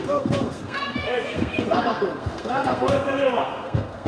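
Men shouting ringside over a kickboxing bout, with a few sharp thuds of gloved punches and kicks landing, one near the start, one about a second in and one about three seconds in.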